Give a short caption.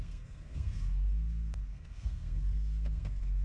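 Toyota truck engine running and revving up and down as the truck maneuvers, heard from inside the cabin as a low rumble.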